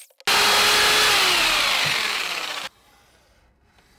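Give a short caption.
Electric jigsaw cutting thin 5 mm plywood.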